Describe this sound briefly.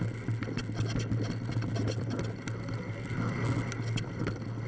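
Wind rushing over an action camera's microphone while a mountain bike rides downhill, with many small knocks and rattles from the bike jolting over a rocky dirt trail.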